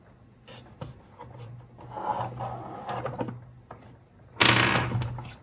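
Hard plastic toy pieces being handled: scattered clicks, taps and short scrapes as a plastic Bluey figure is set into a shelf of a plastic playset, with one louder scrape lasting about a second a little after four seconds in.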